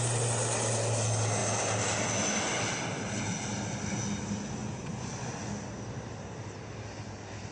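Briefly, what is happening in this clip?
ATR 72-600 turboprop airliner at takeoff power, its twin Pratt & Whitney PW127 engines and six-bladed propellers droning. The drone builds during the takeoff roll, is loudest as the plane climbs past with the pitch dropping as it goes by, and fades as it climbs away.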